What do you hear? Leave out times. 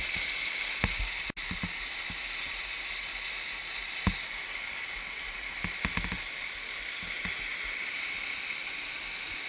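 Waterfall water rushing steadily close to the camera, broken by many irregular sharp knocks and taps.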